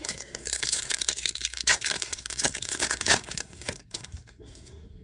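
Foil-lined wrapper of a 2022 Topps baseball hobby pack being torn open and crinkled by hand: a dense crackling for about four seconds that dies down as the cards are drawn out.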